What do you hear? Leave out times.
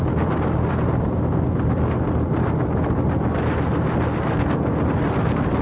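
Motorcycle engine running steadily at cruising speed, with wind rushing over the camera microphone.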